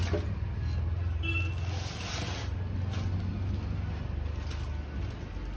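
Plastic packaging rustling and crinkling as pedestal-fan parts are handled, with a brief squeak about one and a half seconds in, over a steady low rumble.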